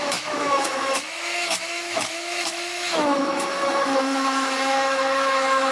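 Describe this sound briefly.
Handheld immersion blender running in a pot of chunky potato leek soup, a steady motor whine. Its pitch drops and wavers.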